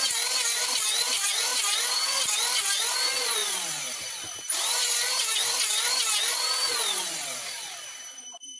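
Electric hand planer cutting along the edge of a board, its motor pitch wavering under the load. It runs for about five seconds, stops briefly, starts again for about four more, then winds down.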